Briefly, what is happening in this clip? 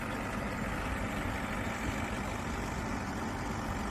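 A heavy truck engine running steadily.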